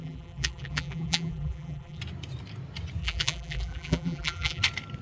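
Irregular light clicks and clacks of small plastic toy vehicles being handled, coming more often in the second half, over a low steady hum. A faint steady high tone sounds for about a second and a half near the end.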